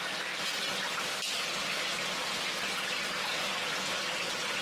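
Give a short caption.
Oyster fritters and fish deep-frying in a large wok of hot oil, sizzling and bubbling steadily, with a few sharp clinks of metal tongs and utensils.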